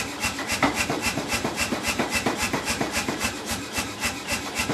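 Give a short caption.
Power hammer striking a red-hot round steel bar in a rapid, steady run of blows, the force easing and picking up again a few times as the bar is drawn down.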